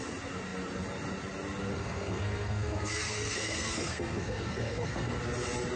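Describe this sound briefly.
Amtrak Northeast Regional Amfleet passenger coaches rolling past, a steady rumble of steel wheels on the rails.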